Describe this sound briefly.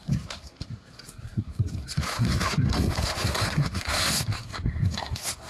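Hands tearing open a plastic courier mailer and rustling its packaging, with crinkling plastic and foil as a foil pouch is pulled out.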